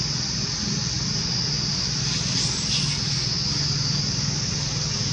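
Steady outdoor background noise: a constant high-pitched drone over a low hum, with no distinct animal calls standing out.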